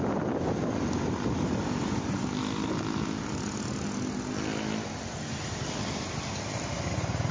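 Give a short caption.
Motorcycle engine running while riding, with wind rushing over the microphone.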